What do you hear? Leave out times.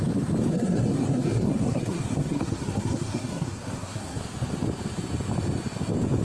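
Wind buffeting the phone's microphone.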